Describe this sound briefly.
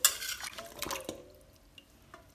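A steel ladle clinking and scraping in a stainless-steel pressure cooker pot of cooked lentils as chopped elephant yam pieces and shallots are dropped in and stirred: a scattered series of short metallic clinks.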